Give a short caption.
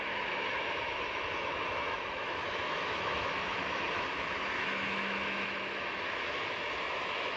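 Airbus A320-214's CFM56-5B turbofan engines running steadily at low power as the airliner taxis and lines up: an even jet whine and hiss with a low hum that wavers slightly in pitch.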